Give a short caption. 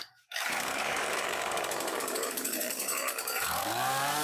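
Mitsubishi T140 two-stroke brush-cutter engine being pull-started.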